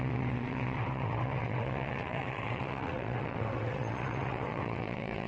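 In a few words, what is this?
vehicle engine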